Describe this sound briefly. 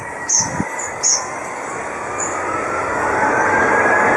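Twin IAE V2527-A5 turbofan engines of an Airbus A320 running with a steady rushing noise.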